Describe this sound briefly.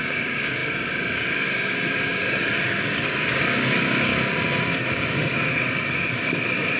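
Motorcycle on the move, heard from on the bike: a steady rush of wind over the microphone with the engine running underneath, its pitch rising a couple of times as the bike accelerates.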